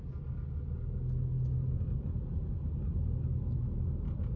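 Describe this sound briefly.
Car driving on a wet road, heard from inside the cabin: a steady low rumble of engine and tyres.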